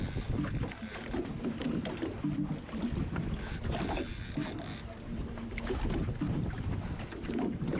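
Wind buffeting the microphone and water slapping against the hull of a small fishing boat, with scattered irregular knocks.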